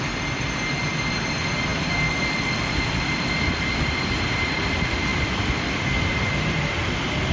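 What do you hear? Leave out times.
Keikyu 2100 series eight-car electric train pulling away from the platform: a steady high electrical whine from its traction equipment.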